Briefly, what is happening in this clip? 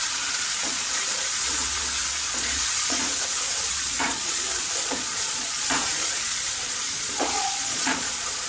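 Onion-tomato masala sizzling in oil in a non-stick pan while a spatula stirs spice powders into it. Scattered scrapes and taps of the spatula against the pan come through.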